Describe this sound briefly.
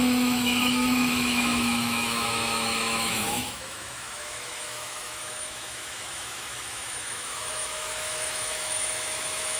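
Angle grinder cutting a 1095/15N20 Damascus steel blank in three long bouts, each a loud grinding hiss with the motor's pitch sagging under load. Between cuts the grinder runs free and quieter, its whine climbing back up.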